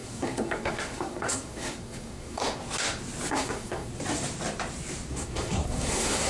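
Light clicks and knocks of objects being handled, with two sharper knocks about two and a half seconds in, then a rustling noise that swells near the end.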